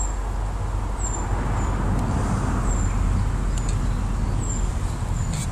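Outdoor ambience: short, high, falling chirps repeating irregularly about once a second over a low steady rumble, with a few faint clicks.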